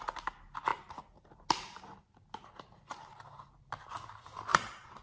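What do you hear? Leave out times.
A hard plastic toy case handled and pressed against fluffy slime heaped with sequins and beads: irregular crackling, crunching and clicking, with a handful of loud sharp snaps.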